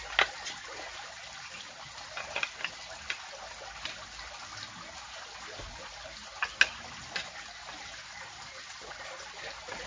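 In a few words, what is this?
woodworking hand tool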